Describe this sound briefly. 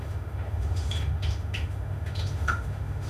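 Frozen McCain tikkis shallow-frying in oil in a pan, with scattered soft pops and crackles over a low steady hum.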